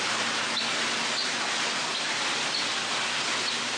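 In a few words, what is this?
bird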